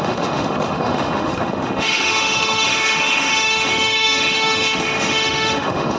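Passenger train running at speed, with wind noise on the microphone and the rumble of wheels on the track. About one and a half seconds in, the locomotive's horn sounds one long, steady blast lasting nearly four seconds.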